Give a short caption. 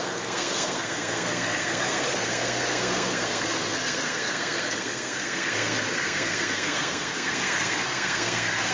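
Toyota Land Cruiser four-wheel drive running slowly along a dirt track.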